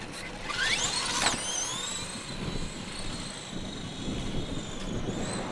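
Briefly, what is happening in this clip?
A small RC toy car drives across concrete, its motor whine rising and falling in pitch as the throttle changes.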